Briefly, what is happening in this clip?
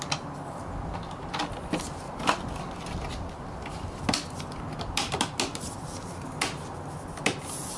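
Light hammer taps on a wooden dowel, driving metal axle caps onto the axles of a restored Tonka toy Jeepster.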